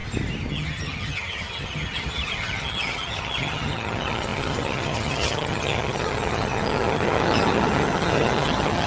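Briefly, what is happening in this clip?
A flock of small swirling birds chirping constantly, many high calls overlapping.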